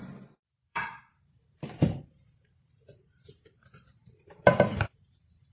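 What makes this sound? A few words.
cooking pot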